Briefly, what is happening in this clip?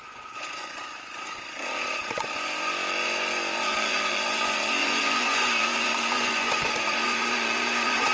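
Dirt bike engine running under a rider on a trail, its pitch rising and falling with the throttle.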